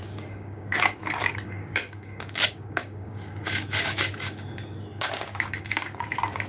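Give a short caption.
Hard plastic toy fruit and vegetable pieces clattering and clicking against each other and a plastic basket as they are handled.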